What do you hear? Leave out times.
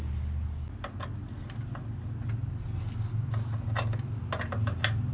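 Sharp metallic clicks and taps of a 7/16 flare-nut wrench working the brake line's flare nut loose from the front brake hose.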